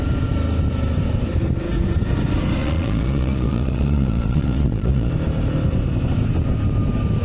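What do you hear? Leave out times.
Suzuki DL650 V-Strom's V-twin engine running under way over a heavy low rumble, its pitch rising and falling several times as the speed changes.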